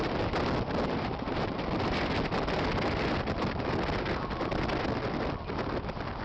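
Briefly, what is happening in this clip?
Wind rushing over the microphone from a moving car, with the car's road noise underneath.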